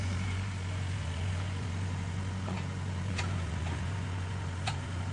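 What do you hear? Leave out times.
Doosan DX55W wheeled excavator's diesel engine running steadily with a deep, even hum while the machine swings its boom and works a pile of soil.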